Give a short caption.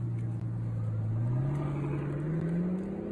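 Pagani Huayra's twin-turbo V12 pulling away at low speed.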